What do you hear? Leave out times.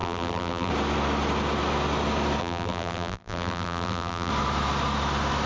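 Cessna 152's four-cylinder Lycoming engine and propeller droning steadily, with airflow noise, as heard inside the small cockpit.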